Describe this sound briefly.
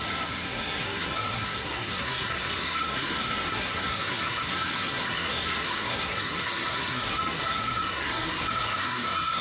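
Steady background hum and hiss with a faint, even high whine, unchanging throughout and with no distinct knocks or footsteps standing out.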